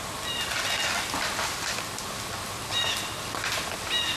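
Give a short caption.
Red stag thrashing a downed tree with its antlers: scattered sharp cracks and knocks of wood and branches breaking.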